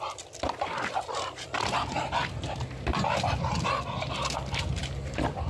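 Old English bulldog making excited noises as it leaps at a swinging tetherball, with a few sharp smacks as the ball is struck.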